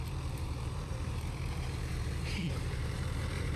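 Mahindra tractor's diesel engine running steadily under load, driving a thresher through its power take-off while fenugreek is fed through. About two-thirds of the way in, a short sound falls in pitch.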